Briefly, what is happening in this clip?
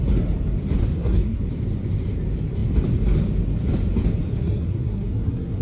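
Container freight wagons rolling past close by: a steady heavy rumble with a repeated clatter of wheels over rail joints.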